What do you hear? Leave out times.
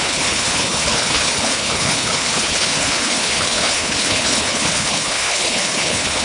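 Tall waterfall.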